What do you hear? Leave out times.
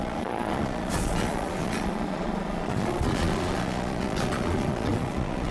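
XH03-20 automatic concrete brick making machine running through its cycle: a steady mechanical hum with a couple of sharp knocks.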